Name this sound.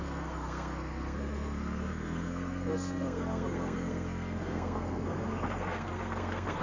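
motorbike engine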